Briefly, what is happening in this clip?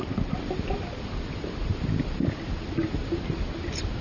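Muffled underwater ambience heard through a camera housing: a faint low rumble with a few scattered clicks and knocks.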